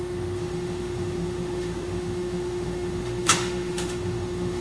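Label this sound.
welder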